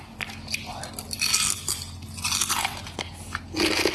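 Close-up crunching and chewing of a crispy fried snack chip (keripik): irregular crisp crunches as it is bitten and chewed.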